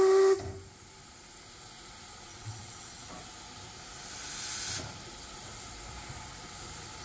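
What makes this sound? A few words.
steam locomotive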